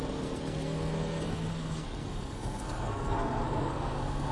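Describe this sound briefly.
Škoda Rapid 1.2 TSI's small turbocharged four-cylinder petrol engine pulling hard through the gears, heard inside the cabin. Its pitch climbs steadily and drops back at each gear change, several times, over steady road and tyre rumble.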